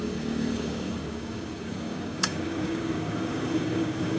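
Steady low mechanical hum, with one sharp click about halfway through as a plastic 5-pin motor connector is handled.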